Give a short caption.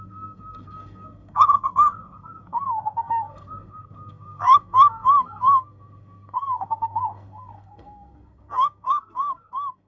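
Zebra dove (perkutut) cooing.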